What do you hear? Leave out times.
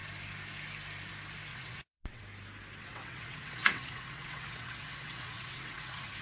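Sugar syrup with whole green cardamom boiling in a nonstick wok, a steady bubbling hiss: the chashni being cooked down.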